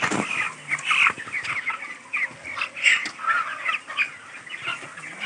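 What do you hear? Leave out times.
A large flock of 24-day-old broiler chickens peeping and clucking, a constant dense chatter of short high calls.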